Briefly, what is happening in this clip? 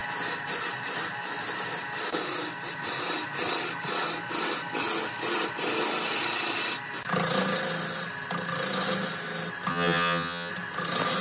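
Wood lathe turning a cylinder of stacked wooden discs, a steel turning tool scraping and peeling shavings off the spinning wood. It makes a loud, rough hiss, broken by many short breaks as the tool bites and eases off.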